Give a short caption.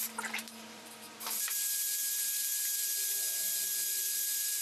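Cordless drill spinning a brake cylinder hone in a small motorcycle cylinder to clean up its corroded bore: a steady whine with the hiss of the hone scraping the wall.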